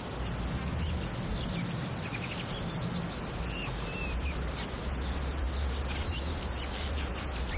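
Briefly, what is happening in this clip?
Outdoor nature ambience: a steady high-pitched insect drone over a soft hiss, with a few short bird chirps scattered through it.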